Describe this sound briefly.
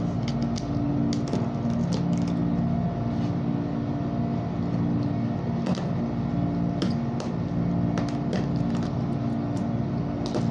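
Kitchen knife clicking and scraping against a cutting board while gutting a small ponyfish: scattered sharp clicks.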